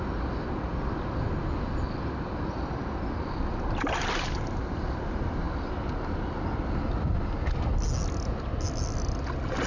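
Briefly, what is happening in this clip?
Water sloshing and trickling around a kayak while a hooked snook is played on rod and reel.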